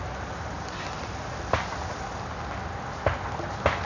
Weststation, Molenbeek-Saint-Jean/Sint-Jans-Molenbeek, Belgien - Wasteland Weststation
A sunny saturday afternoon: working sounds, crickets and birds near the rail tracks. Traffic in the distance.